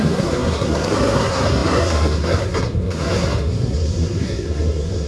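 Steady low rumble and hum inside a Metra commuter railcar, with a faint rattle from the car over it.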